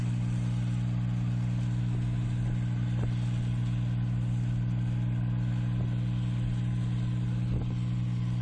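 New Holland 8060 combine harvester's diesel engine running at a steady, even pitch while the machine harvests rice.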